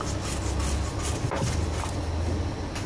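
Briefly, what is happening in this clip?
Small scattered clicks and taps from a precision screwdriver and a phone mainboard being handled on a desk, a dozen or so irregular ticks over a faint steady hum.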